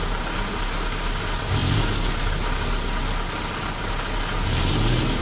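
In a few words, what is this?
buggy engine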